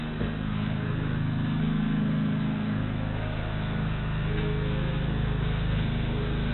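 Steady low hum from a motor or appliance, with a couple of faint knocks about half a second in.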